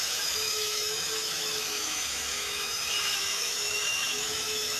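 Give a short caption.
Sky Rover Vigilante toy coaxial RC helicopter in flight: the steady, high-pitched whine of its small electric motors and spinning rotors, wavering slightly in pitch as the throttle and controls are moved.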